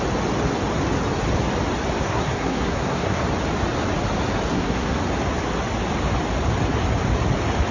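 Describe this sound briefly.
Floodwater rushing across a street in heavy rain, a steady roar of water.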